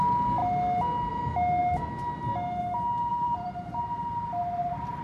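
Ambulance's two-tone hi-lo siren, switching steadily between a high and a low note about once a second, over a low road rumble.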